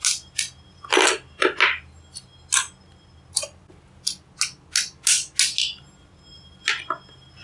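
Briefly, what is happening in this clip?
Thin steel E-I core laminations of a small step-down transformer being pried out with a screwdriver and knocked against each other: a run of sharp metallic clicks and clinks, some in quick succession and some with pauses between, a few ringing briefly.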